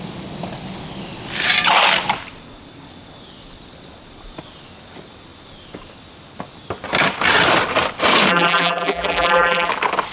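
A steel shovel scraping into dry, stony dirt and tipping loads into a wheelbarrow: one scoop about one and a half seconds in, then a run of several scrapes and dumps in the second half.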